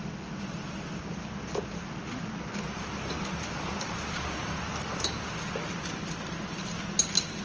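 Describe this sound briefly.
Diesel engine of a Soilmec SR-45 crawler drilling rig running steadily as the rig travels slowly on its tracks.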